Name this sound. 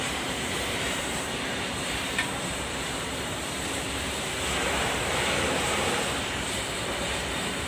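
hiss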